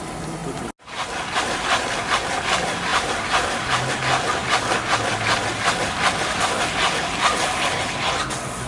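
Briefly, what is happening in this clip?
A wire brush scrubbed hard and fast over a painted surface, a dense steady rasping of quick strokes.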